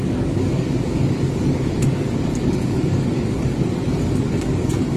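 Steady low rumble of an Airbus A320's engines and airflow, heard inside the passenger cabin during the descent to land, with a couple of faint ticks.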